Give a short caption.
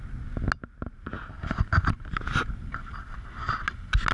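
Choppy lake water slapping and splashing against a kayak's hull in irregular strokes, with wind rumbling on the microphone.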